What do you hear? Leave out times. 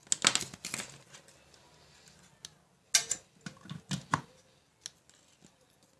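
Handling noise: sharp clicks and knocks as a small screwdriver, a small circuit board and its cables are picked up and set down on a hard tabletop, coming in a few short clusters.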